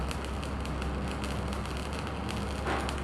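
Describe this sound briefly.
Stick (shielded metal arc) welding.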